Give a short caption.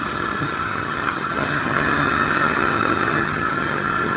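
Can-Am ATV's V-twin engine running under way on a rough dirt trail, its note rising and falling with the throttle. A few short low thumps come through as the machine rides over bumps.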